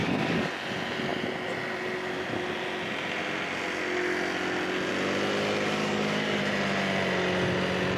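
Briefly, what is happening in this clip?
An engine droning steadily in the background.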